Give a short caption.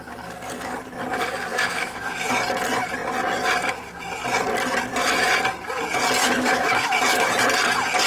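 Hand-cranked 3D-printed Scotch yoke mechanism running.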